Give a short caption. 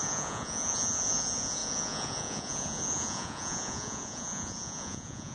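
Steady city street traffic noise.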